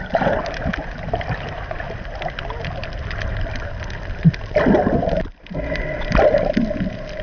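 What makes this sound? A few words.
underwater water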